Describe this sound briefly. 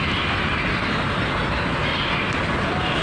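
Prussian T 18 (DR class 78) steam tank locomotive working in the distance as it pulls away with its train: a steady, even rumble.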